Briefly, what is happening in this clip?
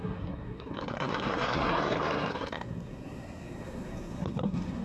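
Aerial fireworks shells.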